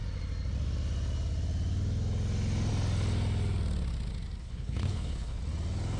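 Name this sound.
motorcycle engine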